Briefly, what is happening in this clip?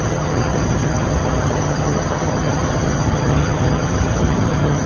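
Steady high-pitched drone of insects in the forest, over a constant low rumble of expressway traffic.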